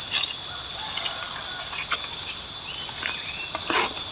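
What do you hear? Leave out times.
A steady, high-pitched insect chorus drones without a break.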